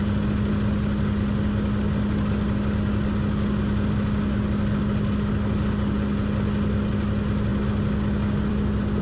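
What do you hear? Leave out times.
Diesel truck engine idling steadily, with a constant low hum that holds level throughout.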